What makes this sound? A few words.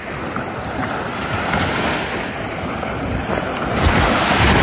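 ocean waves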